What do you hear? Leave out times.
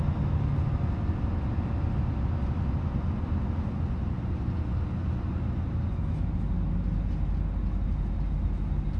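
KK-MJ26HF small bus's diesel engine and drivetrain running while under way, heard from inside the cabin, the engine note rising and falling with changes of speed.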